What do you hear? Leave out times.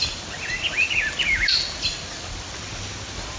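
A chorus of wild birds calling.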